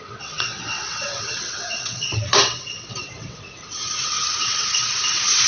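A sharp knock about two seconds in, then, from about three and a half seconds in, dosa batter sizzling steadily on a hot cast-iron tawa as it is poured.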